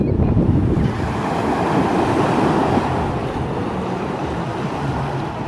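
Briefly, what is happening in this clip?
Ocean surf: small waves breaking and washing through the shallows in a steady rushing hiss.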